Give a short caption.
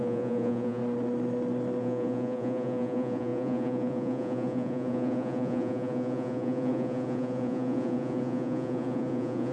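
Piaggio Zip 50 scooter engine running flat out at steady revs on the racetrack, heard close from the onboard camera.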